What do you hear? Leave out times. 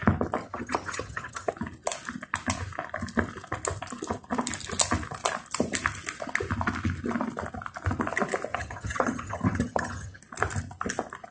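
Instant noodles in water cooking in a small electric skillet, with scattered clicks and taps of utensils against the pan.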